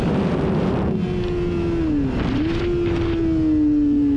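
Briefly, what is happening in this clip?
Onboard sound of a Yamaha sport bike's engine at speed.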